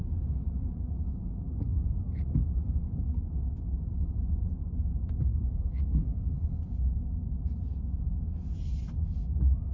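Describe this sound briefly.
Low, steady road rumble inside a moving vehicle's cabin as its tyres run on wet pavement.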